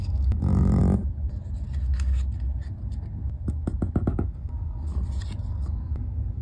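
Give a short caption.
A small sheet of origami paper being folded by hand: paper rustling and scraping under the fingers.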